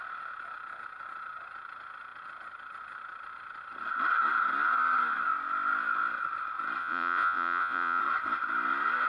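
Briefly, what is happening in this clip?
Enduro motorcycle engine running at trail speed, its note rising and falling with the throttle.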